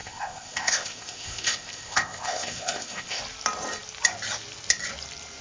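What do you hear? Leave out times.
Chicken and vegetables sizzling in hot oil in an iron kadhai.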